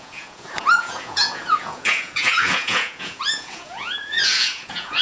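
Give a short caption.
Babies' high-pitched squeals and shrieks of play, many short rising-and-falling cries in quick runs.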